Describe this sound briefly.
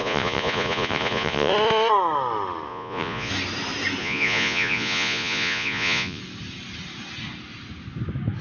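Highway traffic noise in short, abruptly cut clips, ending with a run of sharp clicks.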